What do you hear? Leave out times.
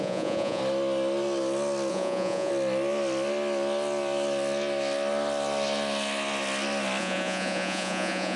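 Supercharged engine of a modified four-wheel-drive pulling truck at full throttle hauling a weight-transfer sled.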